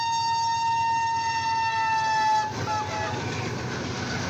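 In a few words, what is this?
train horn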